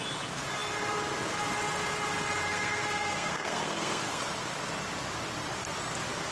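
Steady outdoor motor-vehicle noise, with a faint steady droning tone from about a half to three and a half seconds in and a brief louder rush about three and a half seconds in.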